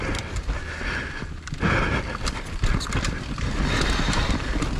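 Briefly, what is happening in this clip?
Skiing down a groomed slope: edges scraping and carving on the snow in uneven surges, with wind rumbling on the microphone.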